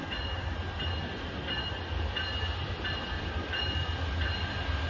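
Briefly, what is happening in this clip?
Amtrak GE P42DC diesel locomotives approaching, their engine rumble growing steadily louder. A repeating ringing tone runs through it, typical of the locomotive bell.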